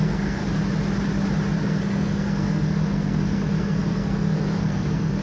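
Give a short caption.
Steady low drone of a large container ship's machinery heard on its deck, with a constant rushing hiss over it.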